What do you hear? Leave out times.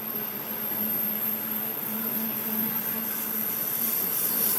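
Loaded freight wagons of an ore train rolling steadily past on the track.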